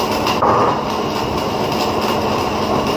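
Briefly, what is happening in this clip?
Electric arc welding on a steel C-channel: the arc gives a steady crackling hiss.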